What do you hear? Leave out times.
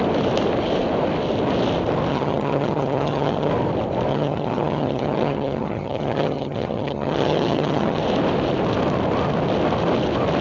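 Steady wind rushing over a helmet-mounted camera's microphone as a horse gallops cross-country.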